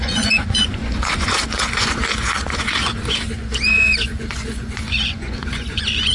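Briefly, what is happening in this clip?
Digging out a metal-detector target.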